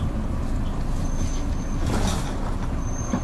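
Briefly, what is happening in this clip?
Onboard sound of a Dennis Dart SLF single-deck bus with an Allison automatic gearbox under way.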